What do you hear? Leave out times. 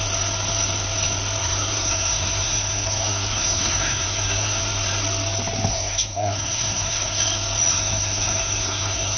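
Wood lathe running with a steady hum while a hand sands the spinning wooden spindle, giving a dry rubbing hiss over the motor.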